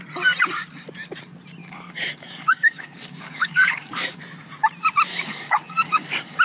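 A pit bull whining and yelping in a quick string of short, high-pitched squeals.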